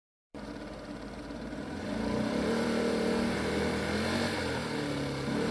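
A motor vehicle's engine running. It cuts in suddenly after about a second of silence, grows louder over the next second or so, then runs on steadily with its pitch shifting slightly.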